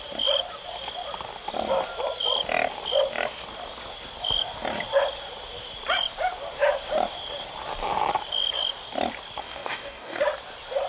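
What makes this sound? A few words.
pig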